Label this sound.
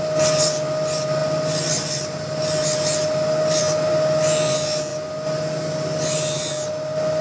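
grinding wheel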